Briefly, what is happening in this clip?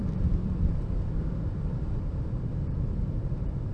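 Renault Captur TCe 155's 1.3-litre turbocharged four-cylinder petrol engine under full-throttle acceleration from standstill, heard from inside the cabin.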